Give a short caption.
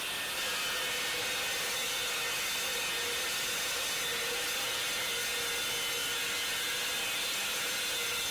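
Metal chop saw cutting through rectangular steel tubing.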